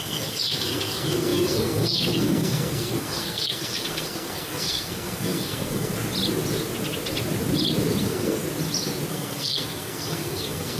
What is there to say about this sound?
Day ambient in countryside in Mediterranean Spain,
Sound hunter from Valencia, Spain
ambiance, ambience, ambient, birds, chicharras, countryside, crickets, field-recording, fire-crackers, mediterranean, nature, pines, summer, trees, wind, windy